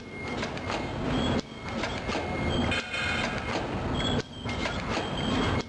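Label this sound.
packing machine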